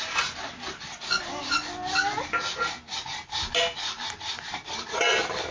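Metal bowls scraped and rubbed across a hard floor by small children, with irregular rattling and two sharp clanks of metal on metal or floor, the louder one near the end.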